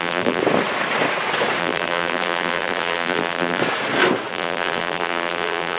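Vehicle rolling over a rocky dirt trail: a steady noisy crunch of tyres on dirt and gravel with small rattles and clicks, and one sharp knock about four seconds in.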